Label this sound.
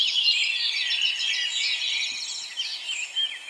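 bird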